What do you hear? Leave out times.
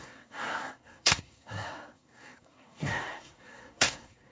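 Shovel digging into sandy soil.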